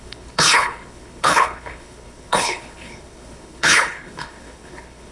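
A person coughing: four short coughs about a second apart.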